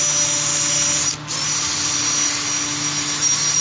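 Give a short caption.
Power drill spinning a wire wheel brush against the rusty steel slide bar of a Wilton 1755 vise's front jaw, scrubbing off rust and buildup.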